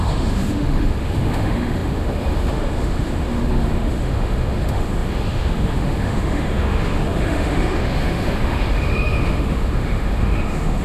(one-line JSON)
{"title": "yokohama, landmark tower, moving staircase", "date": "2011-06-29 21:32:00", "description": "Automatic repeated voice at the moving steps inside the shopping mall.\ninternational city scapes - topographic field recordings and social ambiences", "latitude": "35.46", "longitude": "139.63", "altitude": "21", "timezone": "Asia/Tokyo"}